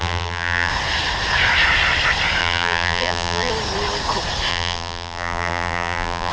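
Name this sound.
hose water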